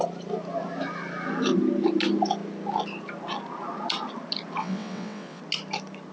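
A person chewing a mouthful of crunchy shredded green papaya salad close to the microphone: soft, wet chewing with a few sharp clicks about one and a half, three and a half and five and a half seconds in.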